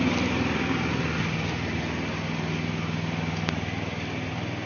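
An engine running steadily, a low hum that fades a little, with one short click partway through.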